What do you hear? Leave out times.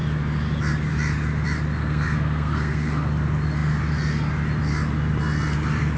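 Crows cawing on and off over a steady low hum.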